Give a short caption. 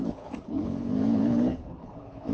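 Dirt bike engine under the rider, revved up and down on the throttle while picking along a rough trail: several sharp rises in revs.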